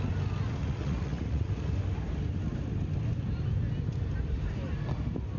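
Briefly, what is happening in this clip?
Slow-moving parade vehicles' engines, a tractor and pickup trucks, running with a steady low rumble, with spectators' voices mixed in.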